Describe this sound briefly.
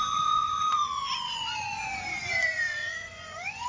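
Police motorcycle siren wailing in slow rises and falls as the motorcycles ride past, over the rumble of their engines.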